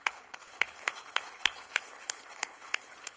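Audience applauding, with one pair of hands clapping close to the microphone about three times a second over the softer clapping of the rest. The applause dies away near the end.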